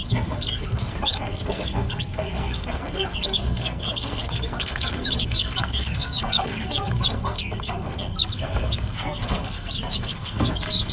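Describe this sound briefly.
A brood of baby chicks peeping nonstop, many short high cheeps overlapping.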